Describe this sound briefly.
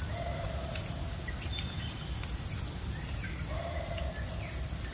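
Outdoor ambience dominated by a steady high-pitched insect drone over a low rumble. Short mid-pitched calls recur irregularly throughout, with a few faint clicks.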